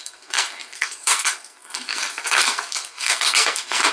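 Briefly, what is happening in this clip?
Plastic packaging crinkling and rustling in irregular crackly bursts as it is opened by hand.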